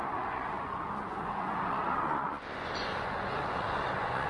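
Steady noise of fast traffic on a dual carriageway, mostly tyres on the road, dropping briefly about two and a half seconds in.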